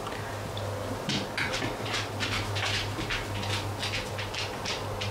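Light, irregular clicks and taps, about a dozen over four seconds, as a thin stick-like painting tool is handled and worked into wet paint on the canvas. A steady low hum runs underneath.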